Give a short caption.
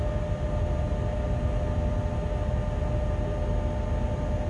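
Bombardier Traxx BR 186 electric locomotive moving slowly, heard from its cab.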